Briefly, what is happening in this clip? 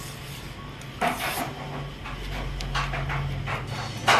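Spoon scraping across a large plate as fried rice is scooped up.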